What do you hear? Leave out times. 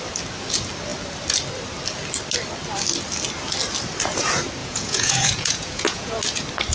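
Plastic grafting strip crinkling and ticking faintly in scattered sharp crackles as it is wound and pulled tight to bind a bridge graft on a tree trunk.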